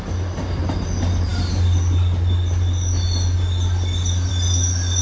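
MBTA commuter train's passenger coaches rolling past along the platform, with a loud steady low diesel hum and high-pitched wheel squeals that come and go, thickening from about one and a half seconds in.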